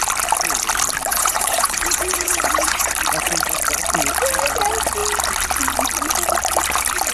R. do Bairro dos Freixos, Boidobra, Portugal - Caminhada PreAmp
Parque Multiusos Duppigheim - Tascam DR-05 - PreAmp - Projeto Abraça a Escola